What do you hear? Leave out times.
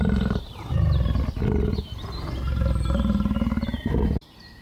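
Leopard giving a steady low growl.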